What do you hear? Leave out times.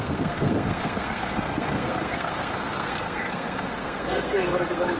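SUV and car engines running in a slowly moving motorcade, with people talking nearby.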